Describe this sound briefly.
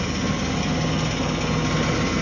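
Biro 3334 fixed-head band saw running steadily with nothing being cut: its 3-horsepower three-phase motor driving the wheels and blade at speed.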